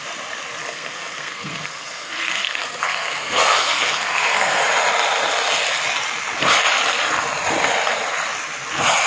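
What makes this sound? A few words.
stew stirring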